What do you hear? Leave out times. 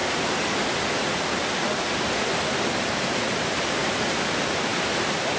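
Small waterfall pouring onto rocks, with the stream running over stones below it: a steady, unbroken rush of water.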